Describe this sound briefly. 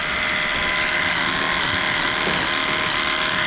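Electric clippers buzzing steadily as they trim the hair of a cow's tail switch, the pitch wavering slightly under load.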